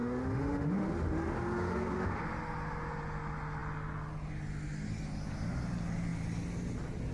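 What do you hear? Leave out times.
Supercars accelerating hard away one after another.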